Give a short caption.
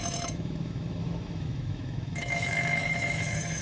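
An electric bench grinder sharpening an axe head: steel grinding against the spinning wheel with a high, ringing noise in four long passes. Between the passes come three short, quieter breaks in which the wheel spins free.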